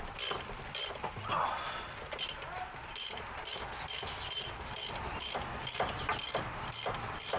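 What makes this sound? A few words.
ratchet spanner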